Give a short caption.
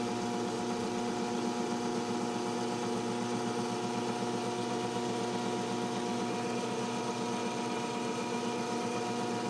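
Electric motor of a gem-cutting rig running steadily, spinning the cutting disc while a blue gemstone is cut against it: a constant hum with no change in speed.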